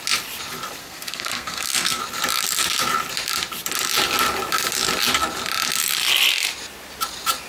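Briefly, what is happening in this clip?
Hand sanding of a small pine frame, rubbed back and forth against abrasive on a workbench: a dense rasping hiss in long runs of rapid strokes, with short pauses between runs. Shorter, scattered scraping strokes come first.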